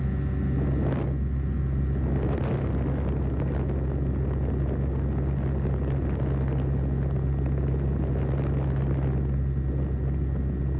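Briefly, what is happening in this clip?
Steady drone of a light propeller aircraft's engine in flight.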